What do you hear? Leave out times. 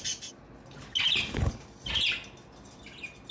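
A pair of budgerigars chattering and chirping in short bursts.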